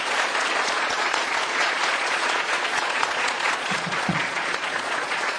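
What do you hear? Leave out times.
Audience applauding steadily at the close of a speech, a dense patter of many hands clapping.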